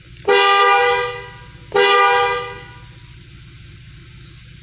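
Snail-type (keong) car horn sounding two short blasts, about half a second in and again a second and a half later, each tailing off as it stops.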